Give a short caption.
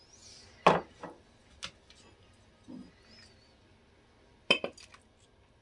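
Ladle knocking and scraping against a stainless steel pot and clinking on ceramic bowls as stew is served, in scattered sharp knocks.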